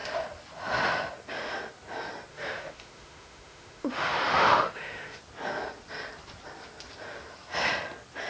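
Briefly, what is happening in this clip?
A woman breathing hard from exercise.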